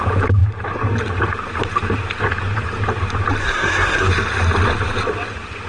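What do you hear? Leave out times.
Choppy sea water slapping and splashing against a sea kayak's hull, with frequent sharp knocks, over a steady low rumble of wind on the microphone.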